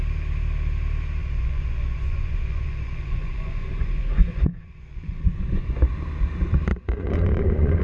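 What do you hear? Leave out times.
Steady drone of a light plane's piston engine and propeller heard inside the cabin.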